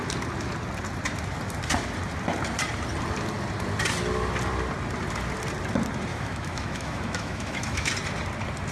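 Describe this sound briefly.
Building fire cracking.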